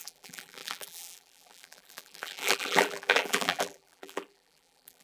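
Packaging in a cardboard delivery box crinkling and rustling as the box is opened and unpacked. The sound is loudest around the middle and stops about a second before the end.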